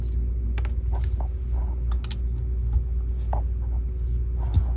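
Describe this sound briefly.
Lego bricks being handled and pressed together.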